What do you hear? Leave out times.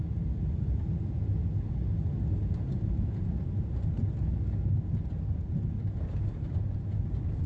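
Steady low rumble of a jet airliner's engines and rushing air, heard from inside the cabin during landing.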